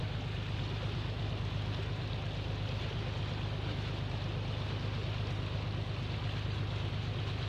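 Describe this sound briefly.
Boat engine running steadily as a low, even hum, with the rush of water and wind alongside.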